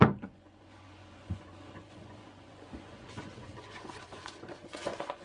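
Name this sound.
cupboard door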